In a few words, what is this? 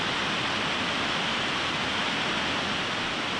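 river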